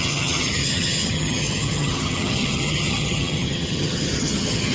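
Steady drone of an aircraft engine overhead, running without a break and with a slow wavering in its tone.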